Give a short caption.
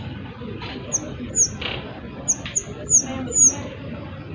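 Mantenan songbird calling.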